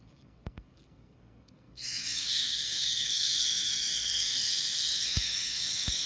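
Cheap battery-powered eyebrow trimmer switched on about two seconds in, its small motor then running steadily with a loud, harsh, high-pitched buzz: a 'very bad noise' from a faulty unit whose head does not rotate.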